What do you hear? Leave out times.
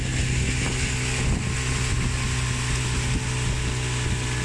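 Outboard motor of a small boat running steadily at cruising speed, a loud low drone, with water rushing and spraying off the hull and wind.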